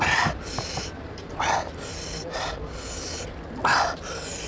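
A man taking four sharp breaths in and out through his open mouth, about one every second or so, as he reacts to the heat of a spicy mutton curry.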